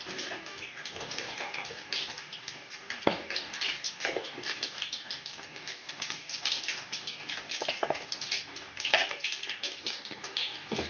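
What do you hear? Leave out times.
Hot oil in a kadai sizzling and spluttering loudly as a tempering of chana dal, mustard seeds and curry leaves fries.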